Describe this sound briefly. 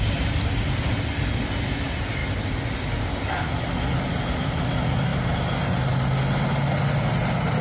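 Loaded coal train of Falls hopper wagons rolling past with a steady low rumble and occasional wheel clicks over the rail joints.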